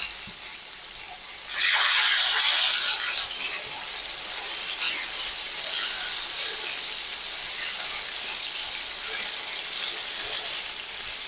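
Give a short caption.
Battered oyster mushrooms deep-frying in hot oil: a steady sizzle.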